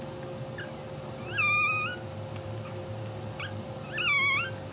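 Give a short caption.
Newborn English bulldog puppies squeaking in their sleep: short, high-pitched mewing cries.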